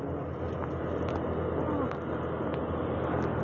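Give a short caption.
Motorcycle being ridden in the rain: steady engine, wind and wet-road noise, with scattered sharp ticks throughout.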